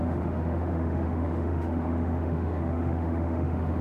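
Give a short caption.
Steady cabin drone of a Ryanair Boeing 737-800 in its climb-out, heard from inside the passenger cabin: jet engine noise and airflow with a deep, even rumble and a steady hum.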